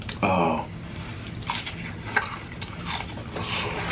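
Close-miked chewing of cheese-sauce-covered fried food: wet, squishy mouth sounds with scattered small clicks. A short voiced sound comes about half a second in.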